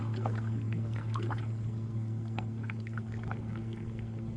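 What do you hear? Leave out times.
Kayak paddling: light splashes and drips of water from the paddle blades, over a steady low hum.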